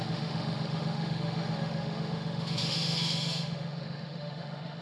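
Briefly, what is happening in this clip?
Electric vegetable cutting machine chopping leafy green stalks.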